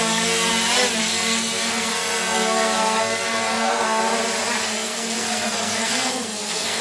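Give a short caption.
Small quadcopter drone's propellers buzzing in flight: a steady whirring hum whose pitch swerves up and down several times as the drone manoeuvres.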